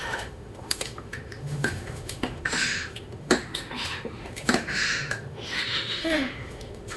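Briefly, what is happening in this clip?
Metal spoons and chopsticks clinking and scraping against ceramic bowls as children eat udon, in scattered light clicks, with several short slurps of noodles.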